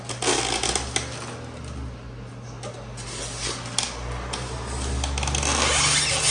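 Handling noise as a diecast airliner model is worked out of its polystyrene foam tray: foam scraping and squeaking against the model, with rustling and a few light clicks, getting louder near the end.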